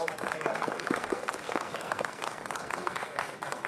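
A crowd applauding with many hands clapping, with a voice calling out at the very start.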